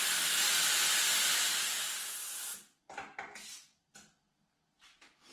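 Air hissing steadily out of a Tesla Model Y tyre's valve as it is deflated from about 3 bar toward half a bar. The hiss fades and cuts off about two seconds in, followed by a few short, quiet clicks.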